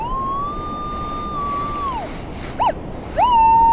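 Minelab Equinox 800 metal detector giving a target tone: a steady beep lasting about two seconds, a short blip, then a louder beep from about three and a half seconds in that dips and wavers in pitch. It signals a target with ID 14, a number that means either aluminum or gold.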